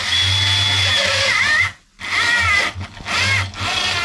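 Cordless drill-driver running into the wooden wall boards in four runs, the first about two seconds long and the rest shorter, its motor whine dipping and rising in pitch as the trigger is eased and squeezed.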